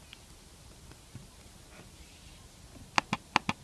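Near quiet for about three seconds, then a quick run of about six sharp clicks from a finger pressing and tapping a MacBook Pro laptop trackpad.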